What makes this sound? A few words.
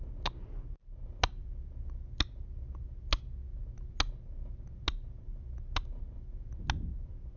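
alarm clock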